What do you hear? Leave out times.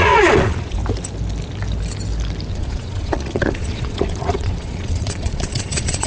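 Electric blender running steadily as it purées ripe mango with Thai ginger, lemongrass and the other sauce ingredients.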